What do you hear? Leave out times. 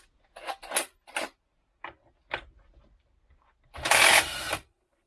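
A few light clicks and knocks.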